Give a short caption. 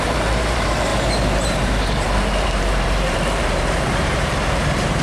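Diesel truck engines running as heavy trucks pass on a road, with a steady deep engine drone and road noise throughout.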